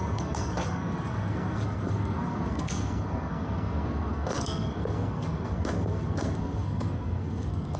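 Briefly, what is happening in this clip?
Stiletto heels of high-heel boots tapping on a concrete floor and snapping and crushing sticks of chalk: scattered sharp clicks and cracks.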